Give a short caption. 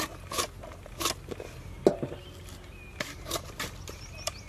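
Irregular sharp clicks and knocks of knives cutting raw green mangoes into pickle pieces, with cut pieces landing in a large aluminium pot.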